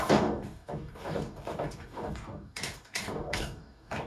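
A metal spoon stirring stew peas in a large pot, knocking and scraping against the pot in a string of irregular clinks, loudest right at the start.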